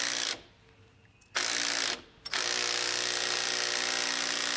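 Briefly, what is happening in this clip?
Cordless impact wrench hammering on a 15 mm bolt, in three bursts.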